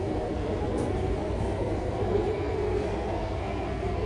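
Metro train running, heard from inside the passenger carriage: a steady low rumble.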